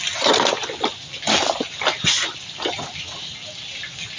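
Several short scraping and knocking noises from a black plastic crate of fish being handled and lifted off the concrete, the loudest about half a second in, dying away after about three seconds.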